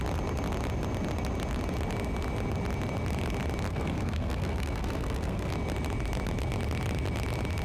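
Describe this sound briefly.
Aircraft engine noise heard from on board: a loud, steady low drone with a thin, constant high whine over it.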